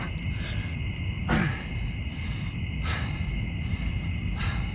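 Steady high-pitched chorus of night insects, with a low rumble under it and a few brief noises, the loudest about one and a half seconds in.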